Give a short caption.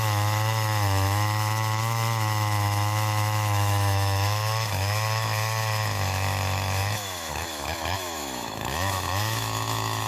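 Homelite XL two-stroke chainsaw running at high revs while cutting through a log, its pitch wavering under load.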